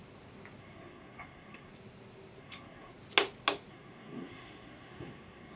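Plastic drinking bottle being handled and set down: scattered light clicks and crackles, with two sharp clicks about three seconds in, over a faint steady hum.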